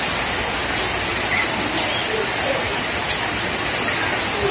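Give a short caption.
Steady, even hiss of background noise with a few faint ticks scattered through it.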